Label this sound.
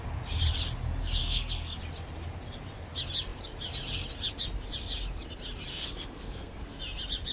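bird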